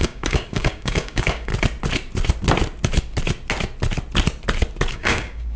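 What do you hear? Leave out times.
A tarot deck being shuffled by hand: a quick, uneven run of papery card flicks and slaps, with a few cards falling out onto the wooden table.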